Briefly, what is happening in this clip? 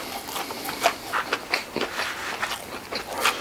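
Close-miked chewing and biting of a shawarma wrap and fries: a steady run of many small mouth clicks and smacks, with a few softer swells of chewing in between.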